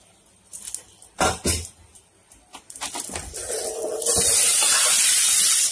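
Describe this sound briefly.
Hot dry-roasted grated coconut hissing as it is tipped into beef curry in a pressure cooker.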